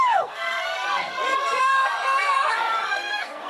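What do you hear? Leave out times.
Crowd of spectators talking over one another.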